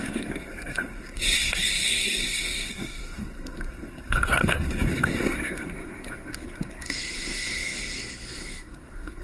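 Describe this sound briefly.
Scuba diver breathing through a regulator underwater: a hiss on each inhale alternating with a gurgling rush of exhaled bubbles, about four breaths, with a few sharp clicks.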